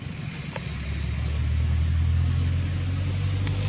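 A motor vehicle's engine running nearby as a low, steady hum that grows louder about half a second in and eases off near the end, as a vehicle passing close by would.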